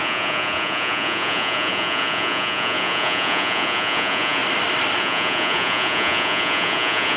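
Hot air rework station blowing a steady, even hiss of air from its nozzle, set to 400 °C and 50% airflow, heating a phone's FPC connector to melt its solder so the connector can be lifted off the board.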